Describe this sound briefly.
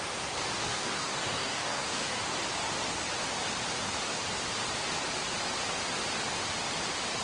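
Waterfall cascading over large boulders: a steady, even rush of water.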